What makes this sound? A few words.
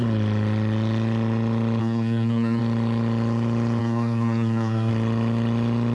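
fire pump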